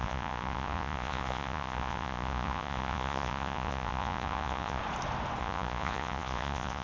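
Swollen, fast-flowing brook rushing steadily through a narrow channel and churning up white foam, in spate after a storm.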